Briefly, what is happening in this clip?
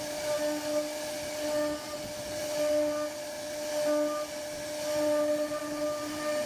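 CNC router spindle running with a steady high-pitched whine over a hiss as its bit carves a relief pattern into a wooden door panel.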